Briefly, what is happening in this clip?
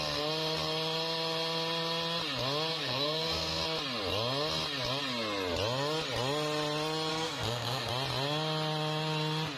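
Large two-stroke chainsaw cutting into a thick trembesi (rain tree) trunk. The engine revs up and down over and over, with stretches held at full throttle while the chain bites into the wood.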